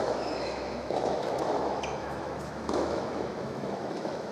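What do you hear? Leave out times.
Soft tennis rally: a few sharp pings of rackets striking the soft rubber ball, each echoing in a large indoor hall.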